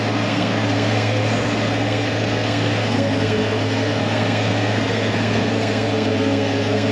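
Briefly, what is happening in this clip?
TD15C crawler dozer's diesel engine running steadily under load while pushing topsoil.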